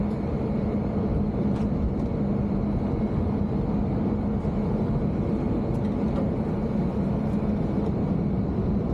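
Passenger ferry's engines running with a steady low hum, under a continuous rushing noise on the open stern deck.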